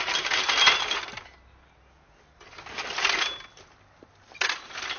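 Metal floor jack being moved into place over gravel, rattling and clinking in three bursts of scraping with short metallic rings.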